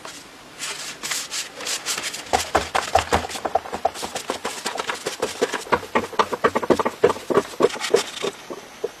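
Stick broom sweeping a packed-earth floor: quick, irregular scratching strokes that come thickest midway and die away near the end.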